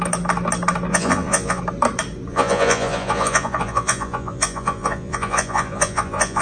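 A long thin metal spoon clinking rapidly against the inside of a glass tumbler as a powdered protein drink is stirred to dissolve it, with a brief pause about two and a half seconds in.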